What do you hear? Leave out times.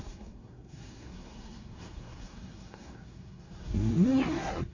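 Footsteps and rustling on snowy ice and inside a fabric ice-fishing shelter: scattered knocks and fabric or zipper-like scrapes.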